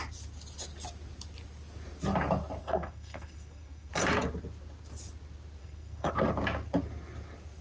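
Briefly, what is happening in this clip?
A few quiet handling noises and a sharp knock from a hand press setting hardware in leather.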